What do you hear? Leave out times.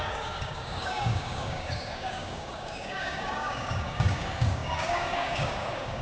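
Floorball game in a large sports hall: repeated low thuds of players' feet and play on the court, with players' shouted calls on and off.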